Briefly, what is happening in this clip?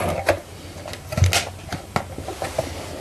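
A few faint clicks and taps from a hand handling a toy model train and its push-button controller.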